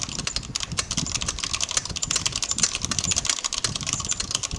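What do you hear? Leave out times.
Rapid, continuous key clatter from a backlit mechanical keyboard typed at speed-test pace, about 133 words a minute, with a few brief pauses.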